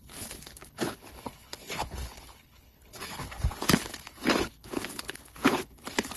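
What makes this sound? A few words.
slime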